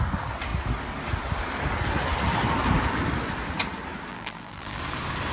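Road traffic on a wet street: a car passes with tyre hiss that swells and fades, with gusts of wind on the microphone at the start.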